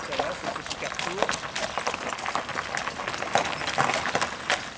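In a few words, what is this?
horse hooves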